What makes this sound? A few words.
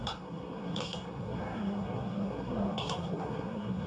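spoon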